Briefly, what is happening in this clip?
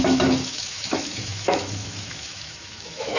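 Chicken chunks frying in hot oil in an aluminium pan, sizzling steadily. A metal spoon stirs them, with a few short knocks and scrapes against the pan.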